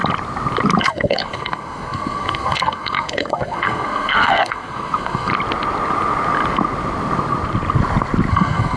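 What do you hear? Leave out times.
Sea water splashing and sloshing against an action camera held at the surface, with irregular sharp splashes as small waves hit it and a steady hum running underneath.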